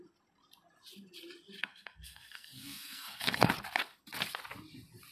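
Paper pages of a printed book rustling and crackling as they are handled and turned, loudest about three and a half seconds in.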